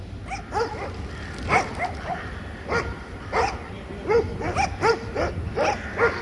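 A dog barking over and over, about two barks a second, over a low steady rumble.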